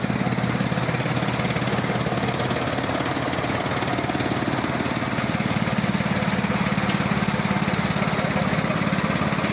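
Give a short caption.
Threshing machine running steadily under power, with a fast low beat from the drive.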